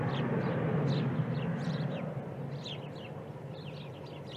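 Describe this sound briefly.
Eurasian red squirrels squeaking, a rapid scatter of short, high-pitched squeaks over a steady low hum.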